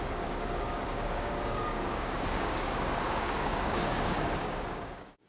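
A steady rushing noise that swells, with a short sharp hiss about three and a half seconds in, then cuts off suddenly near the end.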